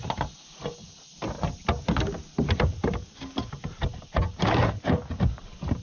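Irregular knocks, clicks and thuds of gear on the deck and hull of a plastic Vibe Shearwater 125 fishing kayak, as a fish measuring board and the paddle shaft are handled. The loudest knocks come about two-thirds of the way through.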